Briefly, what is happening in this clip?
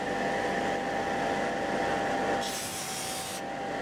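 Small disc sander running with a steady whine while a padauk wood knife handle is pressed against the sanding disc in about five separate passes. The whine dips slightly in pitch under load.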